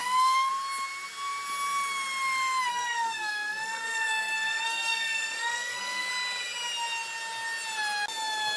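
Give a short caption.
Compact trim router running at a high-pitched whine, its pitch dipping and recovering as the bit cuts along the edge of the wood.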